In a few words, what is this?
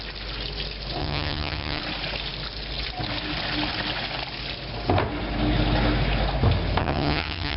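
washing machine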